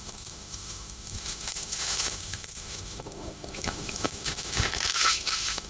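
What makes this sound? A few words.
fishing net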